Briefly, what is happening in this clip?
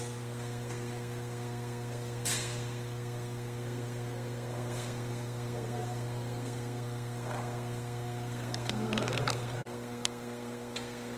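Steady electrical mains hum.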